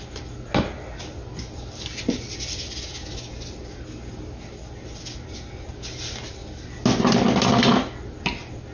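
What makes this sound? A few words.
spice shaker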